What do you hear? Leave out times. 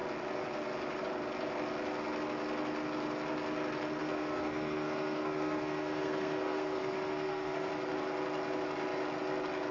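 Helicopter in flight, heard from on board: a steady engine and rotor drone, an even hum with a higher whine over a rushing noise.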